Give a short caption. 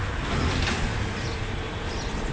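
Street traffic on a busy town road.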